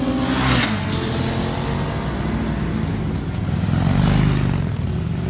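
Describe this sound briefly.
Motorcycles riding past with their engines revving, several at once.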